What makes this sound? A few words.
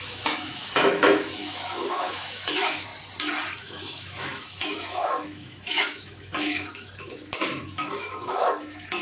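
spatula stirring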